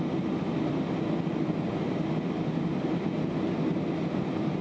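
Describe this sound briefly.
Steady cabin noise inside an Airbus A319 climbing out after takeoff: the jet engines' even low hum blended with rushing airflow over the fuselage.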